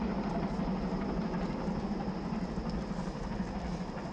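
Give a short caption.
A steam-hauled train with a diesel locomotive on its rear, moving away along the line: a steady, loud rumble of wheels on the rails that fades slowly.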